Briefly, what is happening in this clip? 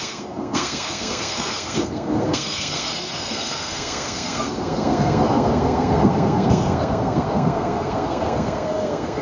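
Class 319 electric multiple unit running past on curved track.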